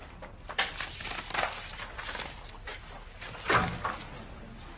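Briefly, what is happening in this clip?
Scattered handling noises in a small room: paper rustling and light knocks of a person settling at a table.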